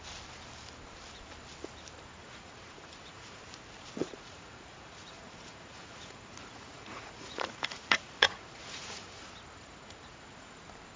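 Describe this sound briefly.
Hands digging through soil and dry grass mulch: soft rustles and scrapes.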